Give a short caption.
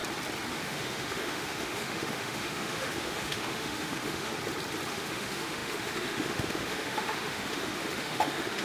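Steady rain falling on pond water and leaves, over fast-flowing muddy floodwater rushing through the weeds.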